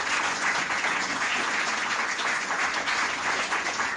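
Small audience applauding, many hands clapping steadily together, thinning out near the end.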